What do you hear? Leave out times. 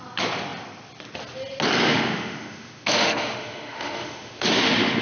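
Softball smacking into leather fielding gloves as two players throw it back and forth.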